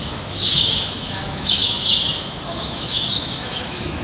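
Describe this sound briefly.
Warmblood gelding's hooves beating on the sand footing of an indoor arena as it trots and canters, with small birds chirping on and off over it.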